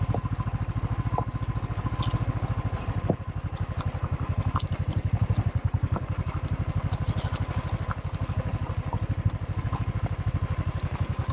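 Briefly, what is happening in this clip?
Royal Enfield Thunderbird 350's single-cylinder engine running at low speed under a rider on a rough gravel trail, a steady low thump of firing pulses.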